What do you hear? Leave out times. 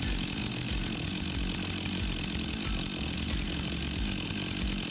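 Stihl MS 400 C-M two-stroke chainsaw at high revs, cutting into a birch trunk. Its pitch dips and recovers over and over as the chain loads up in the wood.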